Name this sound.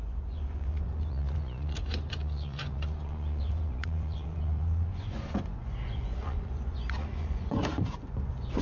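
truck trim panels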